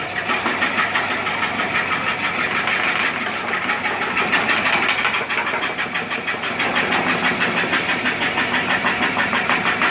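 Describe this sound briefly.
Scroll saw with a wooden upper arm running, its blade chattering rapidly up and down as it cuts a curve in a wooden board.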